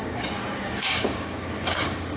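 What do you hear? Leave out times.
Small plastic toy suitcase from a Barbie doll set being snapped open and shut by hand.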